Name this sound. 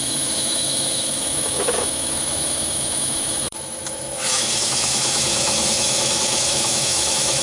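lathe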